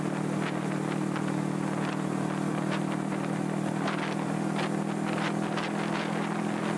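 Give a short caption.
1979 Suzuki GS425L parallel-twin engine running at a steady cruise, its pitch holding even, heard from the rider's jacket pocket with wind rushing over the microphone.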